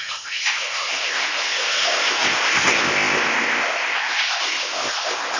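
Sea surf washing on the shore, a steady rush of noise, with wind on the microphone.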